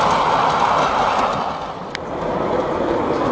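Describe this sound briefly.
Miniature ride-on railway train running on small-gauge track, a steady rolling noise of many wagon wheels on the rails.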